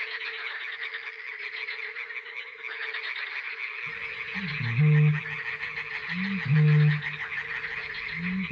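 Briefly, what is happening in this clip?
A dense chorus of frogs calling without pause. Under it.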